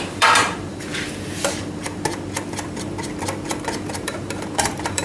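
Wire balloon whisk clicking against a glass bowl as thick dhokla batter is beaten: a run of quick light ticks from about two seconds in, after one louder knock about half a second in.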